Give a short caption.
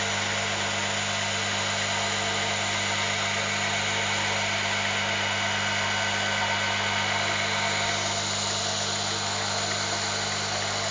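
Four-bucket milking machine's vacuum pump unit running: a steady mechanical hum under a loud hiss of air.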